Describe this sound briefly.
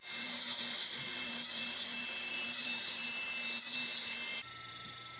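Small hobby table saw cutting into a wooden model ship frame piece.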